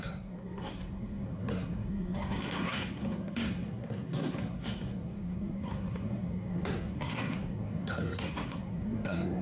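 Ice cubes clinking against tall drinking glasses as they are put in by hand to fill the glasses, an irregular series of sharp clinks, with a steady low hum underneath.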